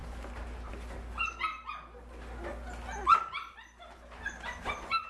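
Young Shepadoodle puppies whimpering and squeaking: a run of short, high-pitched cries starting about a second in.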